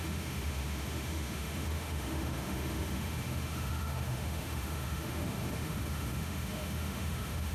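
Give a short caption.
Stand-mounted diamond core drill running steadily, its large core bit boring horizontally into a reinforced concrete wall: a loud, even machine noise with no breaks.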